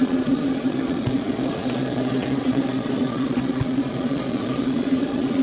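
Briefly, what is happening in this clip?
A steady, unbroken machine hum with a low droning tone and a hiss above it.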